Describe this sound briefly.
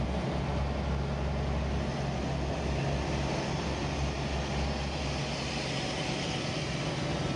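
Diesel intercity bus heard from inside its cabin while under way in slow traffic: a steady low engine drone with road and cabin noise.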